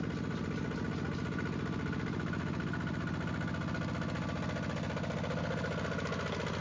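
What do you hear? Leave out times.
Single-cylinder diesel engine of a two-wheel walking tractor running steadily under load as its cage wheels plow wet paddy soil.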